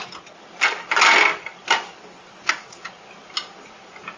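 Plastic interior door panel of a model car kit being handled and pushed into place under the metal door sill: several sharp clicks and one longer, louder scraping rustle about a second in.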